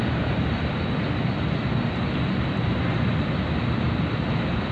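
Steady low mechanical rumble of a docked ro-ro passenger ferry running at its berth, its engines idling with the bow ramp down.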